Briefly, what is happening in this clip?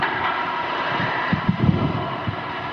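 A steady hum with a low, irregular throbbing underneath.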